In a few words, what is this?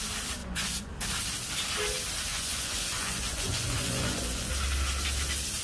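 hiss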